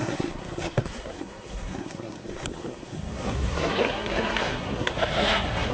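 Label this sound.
skis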